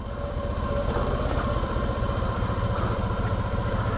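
Motorcycle engine held in first gear on a dirt-road descent, engine braking with the throttle closed. It grows louder over the first second, then runs steadily.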